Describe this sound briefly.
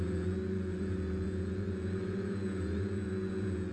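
Home-built Aeroquad quadcopter's four electric motors and propellers droning steadily, heard from the camera on board.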